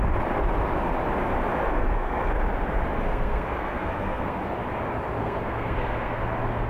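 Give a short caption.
Boeing 747-8 freighter on final approach, its four GEnx-2B67 turbofan engines giving a steady jet rumble and rushing hiss.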